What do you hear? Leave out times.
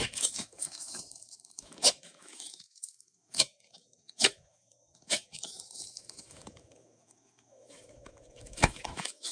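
Hands squeezing, kneading and stretching glossy slime mixed with pink slime, making sticky crackling and irregular sharp pops and clicks. Dense crackling comes in three spells, with quieter squishing in between.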